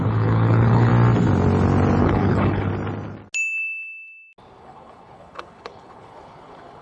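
An edited intro: a loud, sustained drone full of steady tones swells for about four seconds and cuts off, then a single bright ding rings for about a second as a title card appears. Faint background noise with two small clicks follows.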